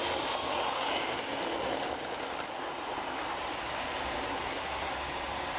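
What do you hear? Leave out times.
HO-scale model trains running on the layout's track.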